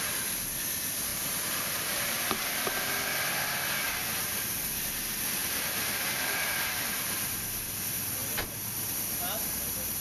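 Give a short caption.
Steady hiss of an air-powered vacuum coolant flush machine drawing the old coolant out of the cooling system, with a few short clicks.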